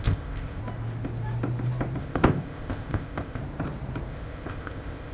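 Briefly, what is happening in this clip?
Scattered light clicks and taps of hand work fastening screws into a plastic transducer mount on a polyethylene kayak hull.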